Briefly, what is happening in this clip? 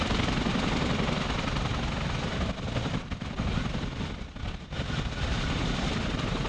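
Boeing CH-47 Chinook tandem-rotor helicopter running on the ground with both rotors turning: a steady, dense rotor and turbine noise with a fast pulsing beat from the blades.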